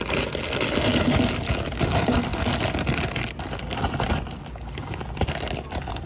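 Plastic bag crinkling and rustling as frozen fruit chunks are shaken out of it into a plastic blender pitcher, with scattered clicks of pieces dropping in. It is busiest at first and thins out after about four seconds.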